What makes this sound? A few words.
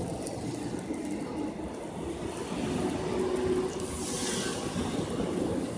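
subway train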